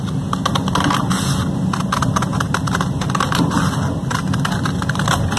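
Scissors cutting through folded cardstock: a run of short, irregular snips along a curve.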